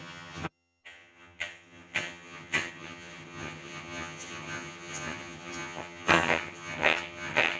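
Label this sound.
hammer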